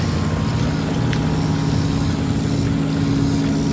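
Steady mechanical hum of a running motor, even in pitch and level, with a faint hiss over it.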